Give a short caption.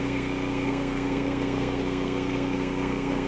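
Frontier OS23 portable bandsaw mill running steadily, its small petrol engine turning the band blade as the blade cuts through a log under the operator's push.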